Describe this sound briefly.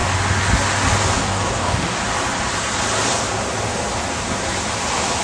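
Steady rushing noise of wind on the microphone.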